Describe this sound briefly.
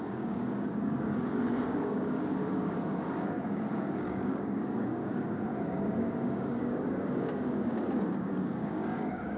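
A pack of BRISCA F1 stock cars' V8 engines racing together: a loud, continuous mix of engines rising and falling in pitch as the cars accelerate and lift around the oval.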